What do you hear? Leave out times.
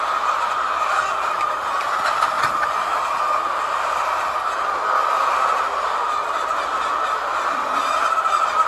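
Steady, dense din of a large flock of laying hens clucking and calling together, with a few light clicks here and there.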